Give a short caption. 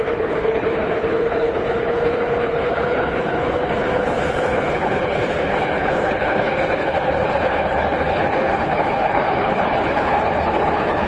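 Inside a Vagonmash 81-series metro car running between stations, heard from the cabin: a drive whine rises in pitch as the train accelerates, holds at speed.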